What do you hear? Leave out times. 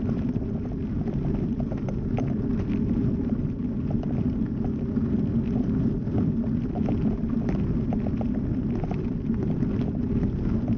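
Mountain bike riding fast over a gravel forest trail: a steady rumble of wind on the microphone and tyres rolling on gravel, with frequent small clicks and rattles from the bike.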